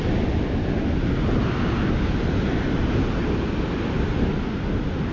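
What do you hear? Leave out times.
Wind blowing across the microphone, mixed with heavy surf breaking against the foot of a sea cliff: a steady rushing noise throughout.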